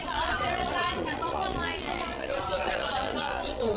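Many voices talking over one another: the chatter of shoppers and stallholders in a crowded street market.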